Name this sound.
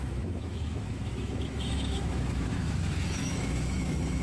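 traffic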